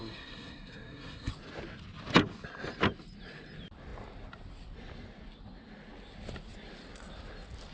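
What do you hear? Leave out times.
Wind rumbling on a helmet camera's microphone.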